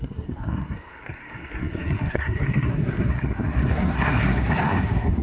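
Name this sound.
jet ski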